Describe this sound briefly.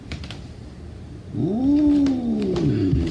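Domestic cat growling.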